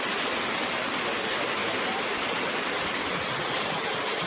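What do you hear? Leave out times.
Waterfall.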